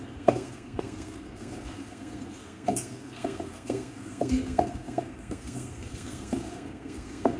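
Soya chunks (meal maker) being mixed by hand in masala marinade in a stainless steel bowl: soft squishing with irregular light clicks and knocks against the steel bowl.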